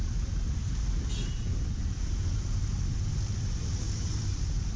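Road traffic passing close by: cars and a small box truck driving past, a steady loud low rumble of engines and tyres.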